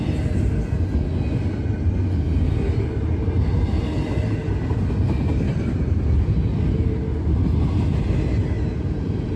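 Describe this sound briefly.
Double-stack intermodal freight train passing: a steady, loud rumble and clatter of the container well cars' wheels on the rails.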